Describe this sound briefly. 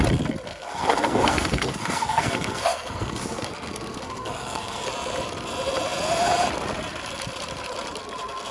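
Segway X260 electric dirt bike ridden over a dirt trail: the electric motor's whine rises and falls with speed over a steady noise of riding.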